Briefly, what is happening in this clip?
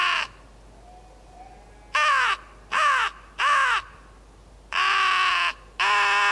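Nordik crow call, a mouth-blown call with a free-floating double-ended reed, sounding three series of three harsh, raspy caws that fall in pitch: the first and last series drawn out.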